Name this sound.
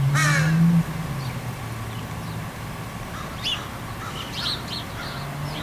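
crow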